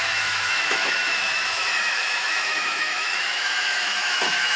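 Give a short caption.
Electric rotary polisher with a foam pad running steadily, buffing cutting compound into car paint: a high motor whine that sags slightly in pitch and rises again as the pad is worked across the panel.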